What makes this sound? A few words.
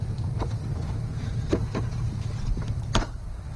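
coolant reservoir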